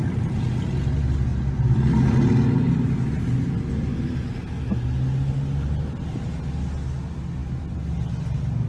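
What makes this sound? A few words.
car engine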